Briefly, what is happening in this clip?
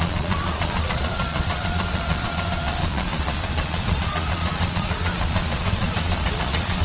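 Steam traction engines working hard under load, their exhaust running in a fast, continuous beat; the hard draft is throwing sparks out of the stacks.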